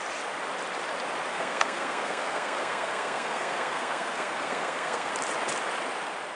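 Steady rushing of a river's flowing water, an even hiss with no change in level, breaking off suddenly near the end.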